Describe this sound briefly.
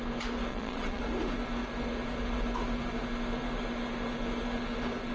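Hot air rework station blowing steadily from its nozzle, with a constant motor hum, as it heats a capacitor to desolder it from a laptop motherboard.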